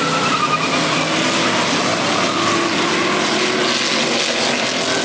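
Several race car engines running together on a short oval track, their pitch rising and falling as the cars accelerate and lift.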